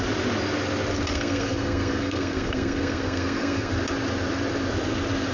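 Open safari vehicle's engine running as it drives slowly along a dirt track: a low, steady hum with a light hiss, and a couple of faint clicks.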